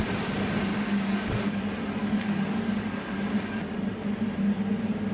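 A steady low mechanical hum over a background hiss, with a few faint light knocks.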